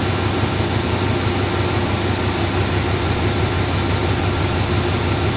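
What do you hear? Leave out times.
Diesel-electric locomotive number 4512 idling steadily while the passenger train stands at the platform, a constant low engine hum with no change in speed.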